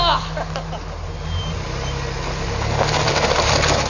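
Pickup truck engine running as the truck pulls away in snow on chained tyres. From about three seconds in, the rattle and clatter of the tyre chains on the turning wheel grows louder.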